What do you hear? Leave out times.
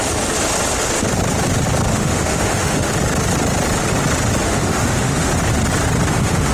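Steady drone of a helicopter's engine and rotor heard from inside the cabin, a low rumble under an even hiss.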